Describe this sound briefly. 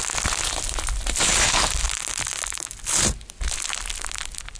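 Yellow slime being stretched, squeezed and pressed by hand, crackling and squishing in waves with short pauses between handfuls.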